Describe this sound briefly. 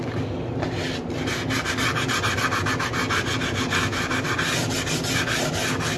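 A small piece of sandpaper rubbed by hand over a freshly scraped babbitt main bearing, smoothing it after scraping.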